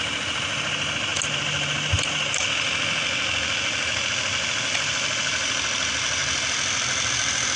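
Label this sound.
RC boat motor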